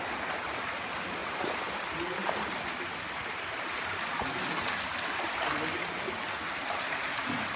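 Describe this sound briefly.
Steady rush of running water from a stream inside a cave, with a few light knocks over it.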